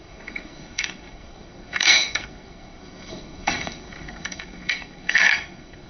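Small die-cast toy cars being handled and set on a wooden tabletop: a few scattered clicks and knocks, the loudest knock about one and a half seconds in and a quick cluster of clicks near the end.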